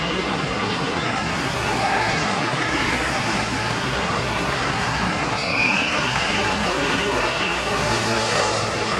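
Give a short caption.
Loud, steady vehicle engine noise at a race track.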